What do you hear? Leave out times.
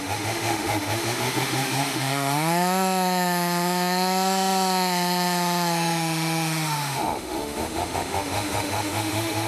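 Chainsaw running at high revs while cutting through the trunk of a felled jackfruit tree; the engine note drops sharply and climbs back several times.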